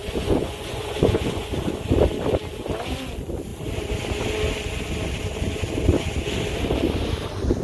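Gusty wind buffeting the microphone: an uneven low rumbling rush, with a steadier hiss above it that drops out briefly a little past the middle.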